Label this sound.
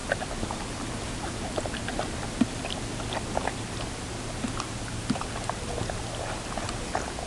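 rooster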